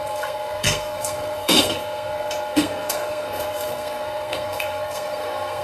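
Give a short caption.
A few scattered small clicks and knocks from eating at a table, over a steady low hum in a quiet room.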